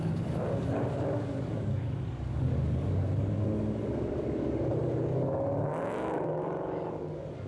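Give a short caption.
Cars driving past one after another, engines running.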